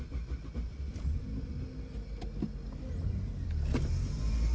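Car cabin noise while driving: a low rumble of engine and road, growing louder in the second half, with a few faint clicks.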